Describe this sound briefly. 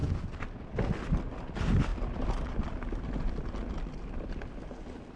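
Mountain bike rattling and clattering down a rough trail: rapid, irregular knocks and clicks over a steady low rumble.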